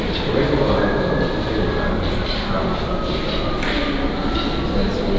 김해 문화의 전당 윤슬미술관, Gyeongsangnam-do - In the museum inside
In the museum inside